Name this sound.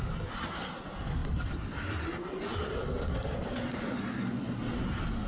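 machinery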